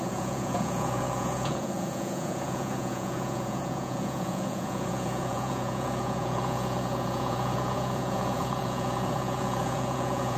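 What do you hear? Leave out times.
Diesel engines of a JCB backhoe loader and a Swaraj 744 FE tractor running steadily while the backhoe arm works. The engine note stays even.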